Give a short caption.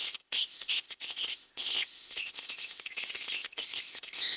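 Recorded swiftlet calls played back as a swiftlet-house lure: dense twittering and chirping, with a short high steady tone repeating over and over. The track is the 'tarik' attraction call mixed with the 'inap' roosting call.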